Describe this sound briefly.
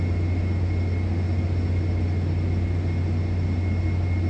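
Steady low industrial rumble from an offshore oil and gas installation, loud and unchanging, with a faint steady high whine over it.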